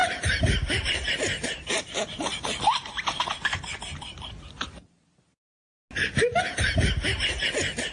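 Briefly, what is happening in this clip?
Laughter over a fast rhythmic pulse.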